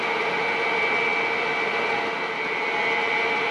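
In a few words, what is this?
milling machine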